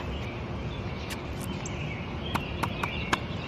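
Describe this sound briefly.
Outdoor park ambience with small birds chirping and twittering steadily throughout.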